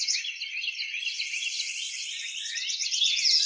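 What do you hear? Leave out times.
Dense songbird chorus, many songs overlapping: quick chirps and sliding whistles.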